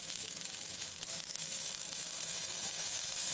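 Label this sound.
welding arc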